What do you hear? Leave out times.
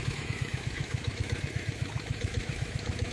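Small engine running steadily with a fast, even low chugging.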